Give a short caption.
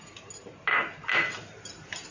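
Wire whisk stirring wheat flour into oil and sugar in a bowl.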